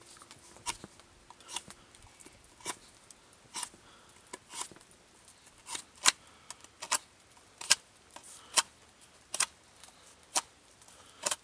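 Knife carving the wooden head of a bushcraft maul, a sharp snick with each cut, roughly one a second and unevenly spaced.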